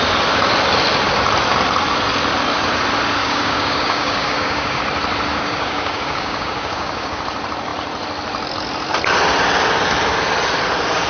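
Steady low running noise of an idling vehicle engine with a faint steady hum, which breaks off with a sharp click about eight and a half seconds in, after which the background noise changes.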